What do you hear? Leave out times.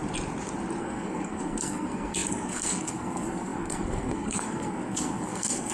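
Close-up eating sounds of a person chewing a fried fritter eaten by hand: wet mouth smacks and many short clicks over a steady low hiss.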